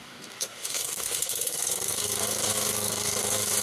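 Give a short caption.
Briggs & Stratton push-mower engine being pull-started with a freshly replaced spark plug: two sharp clicks.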